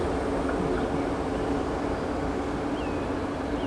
koeln, mediapark, trackbed - train passing
nice abandoned area along the tracks. lots of rabbits. intercity express passing slowly. warm spring evening.
Köln, Deutschland, 17 June